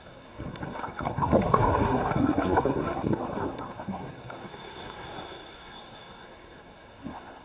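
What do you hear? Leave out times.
Scuba diver breathing through a regulator underwater.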